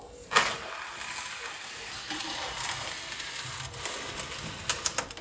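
A metal baking tray pushed across the stone floor of a wood-fired oven, scraping steadily, with a sharp clank about half a second in and a few metal clicks near the end.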